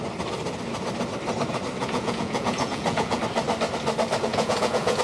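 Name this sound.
steam train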